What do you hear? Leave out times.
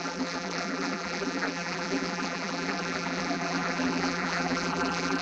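Steady mechanical running of an automatic duck-cage system: the egg collector's lifts and egg conveyor belts moving, a continuous even clatter and hum with no distinct strokes.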